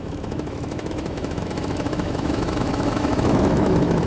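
Paramotor engine running steadily in flight, a fast even buzz of firing pulses that grows gradually louder.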